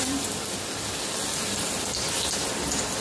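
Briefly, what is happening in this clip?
Besan-battered ajwain leaf bhajis deep-frying in hot oil in an iron kadhai.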